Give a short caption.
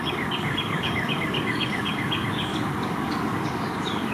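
A bird singing at night over a steady background hiss.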